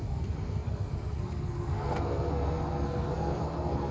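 Cessna 208 Caravan cabin noise: the PT6A turboprop engine and propeller give a steady low drone. About one and a half seconds in, the sound grows louder and a steady whine comes in on top.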